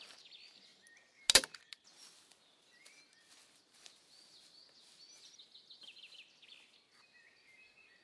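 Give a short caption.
Hand-tool work on logs.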